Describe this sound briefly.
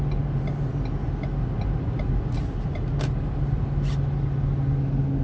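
Inside a car cruising on an expressway: steady tyre and road noise with a low engine hum.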